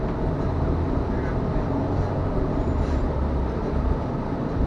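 Cabin noise of a trolley-styled tourist bus driving, heard from inside at the front: a steady low rumble of engine and road noise, with a brief high squeak about three seconds in.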